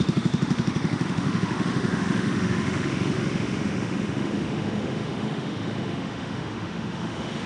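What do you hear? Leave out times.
Road traffic going by: several vehicles pass one after another, each swelling and fading.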